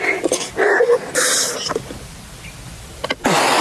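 A mouthful of drink spat out in a spit-take, a loud sputtering spray that starts about three and a half seconds in. Before it, a few short sounds and a brief hiss.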